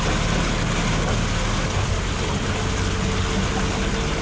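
Small boat's outboard motor running steadily at a slow trolling speed, about 4 knots, with water rushing along the hull and wake and wind on the microphone.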